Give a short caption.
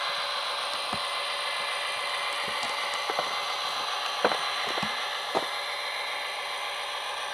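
Tsunami sound decoder in an Athearn SD40-2 model locomotive playing a steady diesel engine sound through its small speaker as the model runs, with a few light clicks scattered through it.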